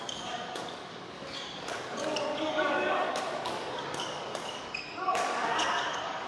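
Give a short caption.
Doubles badminton rallies in a large, echoing hall: repeated sharp pops of rackets striking the shuttlecock, with shoes squeaking on the court surface in short clusters.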